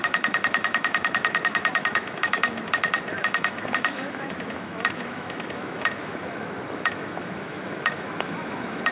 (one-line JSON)
{"title": "Amsterdam, Nederlands - Red light", "date": "2019-03-28 11:00:00", "description": "The sound of a red light into a dense traffic, tramways breaking through and planes from the Schiphol airport.", "latitude": "52.37", "longitude": "4.89", "altitude": "3", "timezone": "Europe/Amsterdam"}